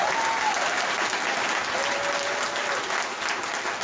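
Audience applauding, with dense, steady clapping.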